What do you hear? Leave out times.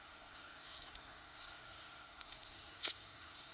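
Condor Bushlore knife's 1075 high-carbon-steel blade shaving thin curls down a wooden stick to make a feather stick.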